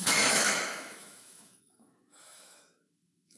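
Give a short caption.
Heavy thuds from a snatch with a 150 kg barbell: the lifter's feet and the loaded bumper plates hitting the lifting platform. There are three loud impacts, each ringing on briefly.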